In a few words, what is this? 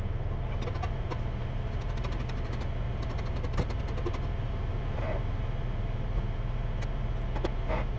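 engine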